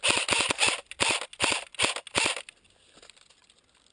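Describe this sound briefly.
Airsoft electric rifle (CYMA CM.028 AK-47 AEG) firing.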